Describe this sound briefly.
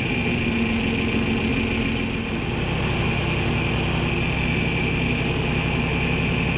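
Tractor engine running steadily under load with a steady high whine over it, while a grinder-mixer is filled by an auger.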